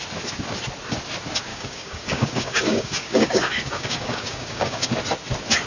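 Puppy panting, grunting and whimpering as it rolls and thrashes on a sheet-covered couch, with scuffing of the fabric under it. The loudest short cries come about two to three seconds in.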